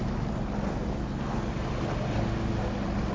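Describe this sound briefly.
Steady low drone of a ship's engine, with wind on the microphone and a wash of water noise.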